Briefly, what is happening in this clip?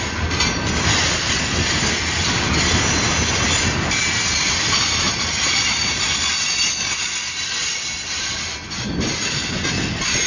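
Freight cars of a mixed freight train rolling by: steel wheels running on the rails with a steady rumble, a thin high squeal of the wheels, and occasional knocks as the cars pass.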